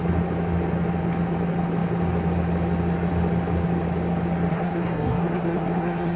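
Steady low hum and hiss of room noise, with two faint ticks about one and a half and four and a half seconds in.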